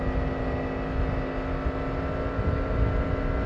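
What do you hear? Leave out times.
Yamaha MT-10's crossplane-crank inline-four with its stock exhaust, running under way on the road.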